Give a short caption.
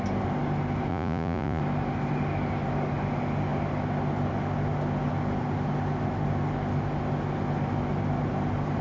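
Interior running noise of an electric express train cruising on elevated track.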